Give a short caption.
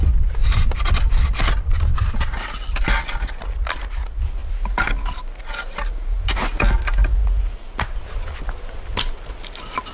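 Wooden frame bow saw cutting through a small log in quick, even back-and-forth strokes.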